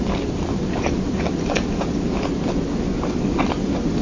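A person chewing a mouthful of miso katsu sandwich, a breaded fried cutlet in soft white bread, with small irregular crisp clicks over a steady low hum.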